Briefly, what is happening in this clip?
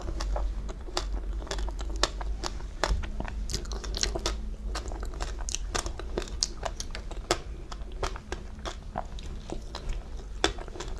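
Close-up crunching and chewing of ice dusted with matcha powder: dense, crisp, irregular crackles as the ice is bitten and broken up in the mouth.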